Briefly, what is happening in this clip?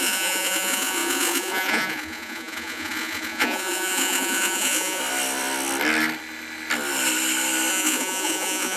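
Mini wood lathe running while a hand-held chisel cuts a spinning wood dowel.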